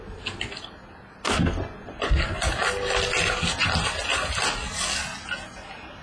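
Foil wrapper of a trading-card pack being torn and crinkled open, with the cards and a plastic card holder clicking as they are handled: one sharp click after a short quiet, then an irregular run of crackles and a few sharper snaps.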